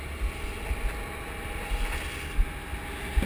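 Motorboat under way, its engine running steadily under the rush of water along the hull, with a low rumble throughout and two brief knocks about two and a half seconds in.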